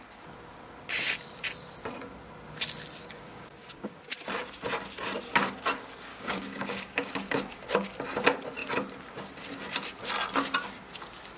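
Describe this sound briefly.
Metal parts of an old camping stove being handled and worked by hand: irregular clicks, taps and scrapes of brass fittings and the brass burner pipe against the rusty steel frame.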